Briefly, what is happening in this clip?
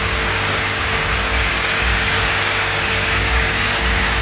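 Insects chirping in steady, rapid high-pitched trills, over a constant hiss and a low steady hum.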